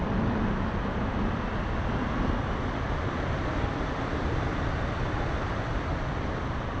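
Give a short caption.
Max 1500 motor glider in flight, heard from its onboard camera: a steady rush of wind over the airframe with a low motor hum.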